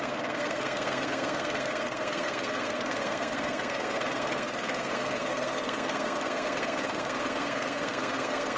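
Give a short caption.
A boat engine running steadily at constant speed, an even drone with a few steady tones.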